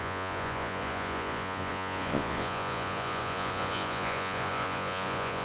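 City road traffic heard from inside a car: a steady rumble of engines and tyre noise. A short sharp click comes about two seconds in, and the deep low rumble drops away just after it.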